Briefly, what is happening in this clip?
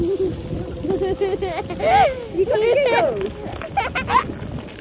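A toddler laughing and squealing in several short, high-pitched bouts.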